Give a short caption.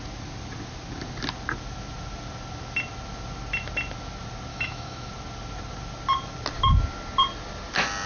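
Homemade keypad door-lock controller beeping as a password is keyed in: four short high beeps.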